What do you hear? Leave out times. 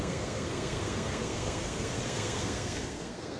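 Ocean surf breaking and washing over shoreline rocks.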